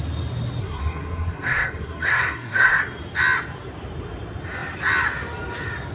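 A bird giving harsh, cawing calls: four in quick succession about one and a half seconds in, one more about four and a half seconds in, then a few fainter ones.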